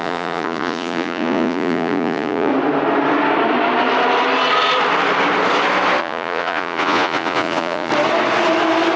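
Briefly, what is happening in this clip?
Several race cars going past at speed, overlapping and one after another. Their engine notes keep rising and falling as they rev and shift.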